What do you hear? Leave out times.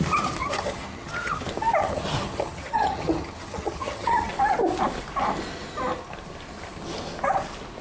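Eleven-day-old golden retriever puppies squeaking and whimpering faintly: many brief high squeaks scattered throughout, several falling in pitch.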